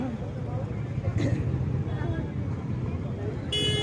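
Busy street-market background: traffic rumble and crowd chatter, with a vehicle horn honking loudly near the end.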